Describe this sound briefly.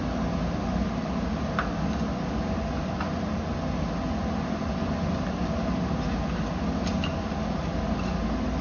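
Steady mechanical hum of running machinery, with a few light clicks and taps from hand tools working wires into a plastic junction box.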